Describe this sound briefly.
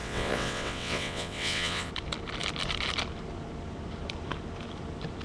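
Clear plastic squishy wrappers crinkling and crackling as packaged squishies are handled and set down on a pile.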